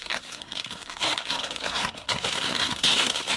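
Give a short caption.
Paper wrapping and cardboard packaging inserts crinkling and rustling in uneven bursts as they are handled and a paper-wrapped vacuum wand is lifted out of its box.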